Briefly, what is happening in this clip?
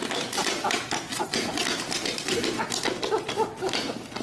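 Snow shovel scraping over packed snow and pavement in short, uneven strokes: a rapid, irregular clatter of scrapes and clicks.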